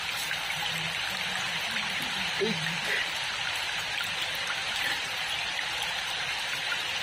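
Shallow rocky stream running with a steady faint trickle of water.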